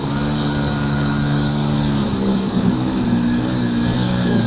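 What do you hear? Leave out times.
SSR 110cc pit bike's single-cylinder four-stroke engine running while being ridden.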